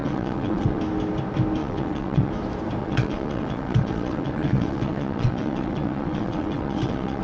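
Baseball trading cards being flipped off a stack one by one with gloved hands, a short flick about every three-quarters of a second over a faint steady hum.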